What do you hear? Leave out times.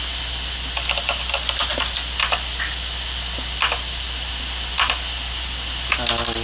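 Typing on a computer keyboard in irregular bursts: single key clicks and quick runs of keystrokes with pauses between.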